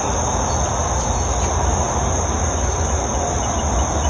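Crickets chirring in a steady, high-pitched night chorus, over a low rumble.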